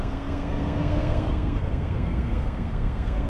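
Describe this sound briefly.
KTM Duke 200's single-cylinder engine pulling hard under acceleration.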